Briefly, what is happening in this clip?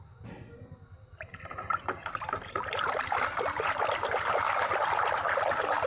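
A hand splashing and swishing through soapy water in a plastic tub.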